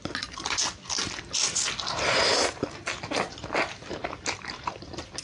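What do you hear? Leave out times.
Close-miked eating of crab with instant noodles: crab shells crunched and bitten, chewing, and noodles slurped, in irregular short bursts.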